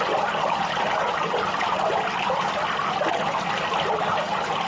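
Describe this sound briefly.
Running water trickling steadily, a continuous babble of many small splashes with no breaks.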